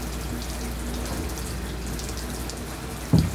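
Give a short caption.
Water spraying steadily from a handheld hose sprayer onto a dog's coat and into a tub, with a few short knocks.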